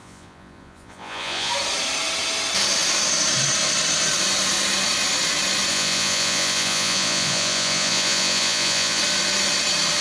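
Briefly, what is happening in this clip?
Hercus PC200 CNC lathe starting up.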